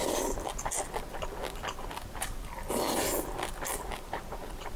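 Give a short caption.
Close-miked chewing and biting of a spicy stir-fried squid and pork belly dish with glass noodles: many wet, crisp mouth clicks and smacks.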